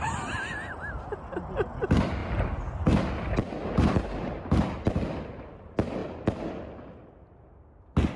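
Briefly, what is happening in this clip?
Real Tree Fireworks' King of the Line consumer firework going off. It starts with a dense stretch of crackling.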